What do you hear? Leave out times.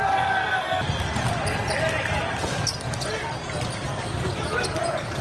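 Volleyball rally sounds: players shouting calls over sharp slaps of the ball being hit and balls bouncing on the hard court, with a few loud single hits standing out. Crowd and play from other courts run underneath, all echoing in a large hall.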